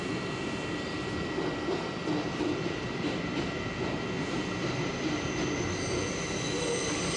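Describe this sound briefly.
R142A subway car pulling out and running through the tunnel: wheels rumbling and clattering on the rails.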